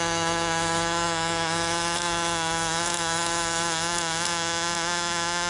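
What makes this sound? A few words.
welding arc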